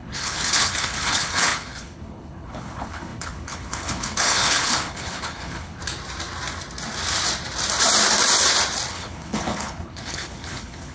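Parchment paper rustling and crinkling as it is handled and pulled from the roll. A louder tearing just after seven and a half seconds in as a sheet is ripped off the box.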